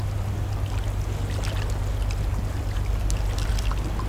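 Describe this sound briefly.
Water trickling and lapping, with scattered small ticks and splashes over a steady low rumble.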